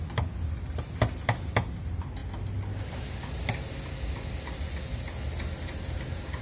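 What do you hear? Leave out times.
Ratcheting wrench clicking in short irregular runs on a rear strut's upper mounting nut.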